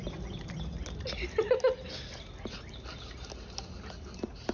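A dog licking peanut butter off a metal spoon: a run of small wet lapping and smacking clicks. About one and a half seconds in comes a short, louder pitched vocal sound in three quick pulses.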